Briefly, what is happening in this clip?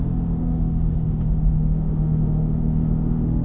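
5.3-litre V8 pickup truck with a Gibson cat-back exhaust and Superflow muffler, its exhaust note running at low, steady revs as the truck rolls slowly along.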